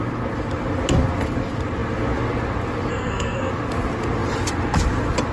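Plastic electrical connectors on a fuel pump module's top plate clicking as they are handled: two sharp clicks about four seconds apart, the second followed closely by a fainter one, over a steady low background noise.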